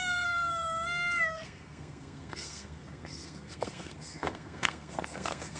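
Tortoiseshell cat giving one long, loud meow lasting under two seconds, followed by faint scuffs and clicks.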